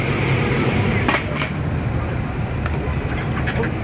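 Busy street-stall ambience: a steady low hum of traffic under background crowd chatter, with a few short clinks of bowls and utensils at the porridge cart.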